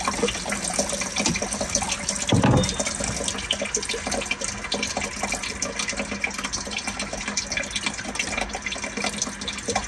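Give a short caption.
Cooling water draining out of an opened drain port on a PCM marine engine, a steady trickle.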